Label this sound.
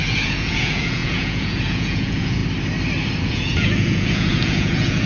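engine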